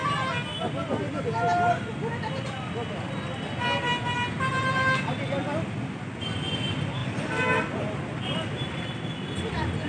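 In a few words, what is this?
vehicle horn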